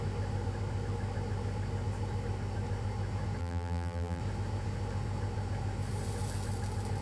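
Steady low electrical hum with a buzz of evenly spaced overtones, unchanging throughout. A brief soft high hiss comes about five and a half seconds in.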